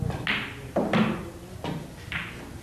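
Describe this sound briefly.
Pool balls clacking during play: about six sharp, irregularly spaced knocks of cue and balls striking.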